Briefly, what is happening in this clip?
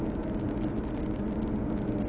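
Car driving at low speed, its steady engine and road noise heard from inside the cabin.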